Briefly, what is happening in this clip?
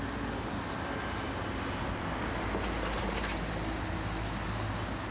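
City street ambience.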